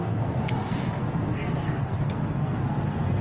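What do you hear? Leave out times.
Steady low rumble of car engines running, with indistinct voices of people in the background.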